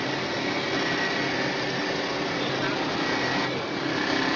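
CNC wood turning lathe cutting a spinning wooden spindle with a solid carbide lathe knife: a steady machine hum under a dense hiss of wood being shaved into chips, dipping briefly just before the end.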